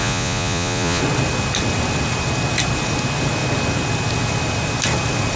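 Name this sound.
pistol parts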